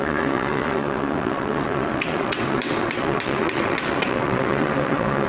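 Hammer tapping on metal in a forge: a quick run of light strikes at about four a second starting about two seconds in, a short pause, then a few more near the end, over a steady hum.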